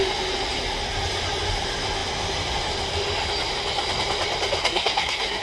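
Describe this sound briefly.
Container freight train's wagons rolling past on jointed track.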